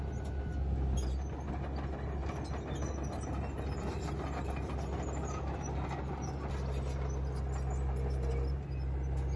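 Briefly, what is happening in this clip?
Crawler bulldozer working.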